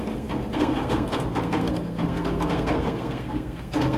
Soundscapes > Nature
Rain. Drip on window. Street
Drip, Rain, Street